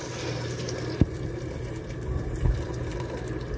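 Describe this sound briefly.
Hot water being poured into a pressure cooker pot: a steady filling sound that grows slowly louder, with two light knocks along the way.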